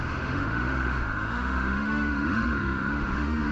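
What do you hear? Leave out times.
KTM 250 SX-F motocross bike's single-cylinder four-stroke engine revving hard, its pitch climbing through the gears and dropping off several times as the bike is ridden round the track, heard from a helmet-mounted camera.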